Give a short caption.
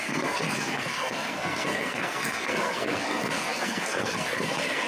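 Steady rain falling on large golden pothos leaves and the surroundings: a constant hiss of rainfall dotted with many small drop ticks.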